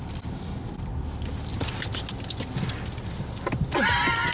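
Clicking and jingling of metal bits as pet capuchin monkeys move about in a car's cabin, over a low steady hum. A few very high, thin squeaks come in the first half-second, and a drawn-out call bending in pitch comes about four seconds in.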